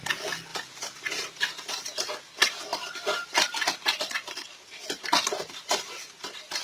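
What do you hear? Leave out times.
Two wild boars fighting, shoving against each other: irregular sharp clicks and scuffling noises, with some animal sounds mixed in.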